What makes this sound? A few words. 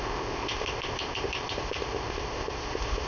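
bird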